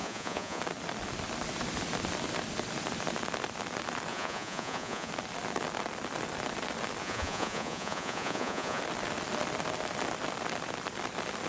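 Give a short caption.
Steady rain falling, with a few brief low thumps.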